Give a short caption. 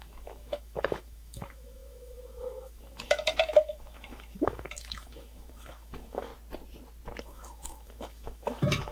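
Close-miked chewing of a soft baked financier cake: wet, sticky mouth sounds with frequent small bites and clicks.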